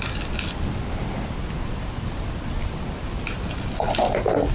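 Mostly quiet, then near the end a quick series of soft plastic clicks and taps as a clear plastic lid is pressed down onto a spider's container.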